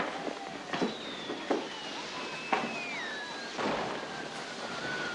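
A few sharp knocks, each about a second or so apart, over a faint murmur. A thin high tone slides slowly downward through the second half.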